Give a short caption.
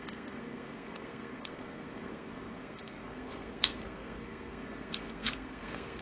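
Scattered small metallic clicks and ticks from handling a brass mortise lock cylinder as its plug is drawn out with the key and a follower rod during disassembly.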